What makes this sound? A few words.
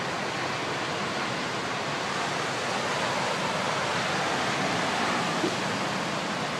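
ambient noise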